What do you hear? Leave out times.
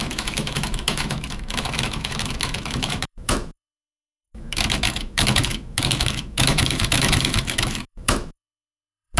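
Rapid typing on a computer keyboard in three runs separated by short silences, the first two runs each ending with a single louder keystroke.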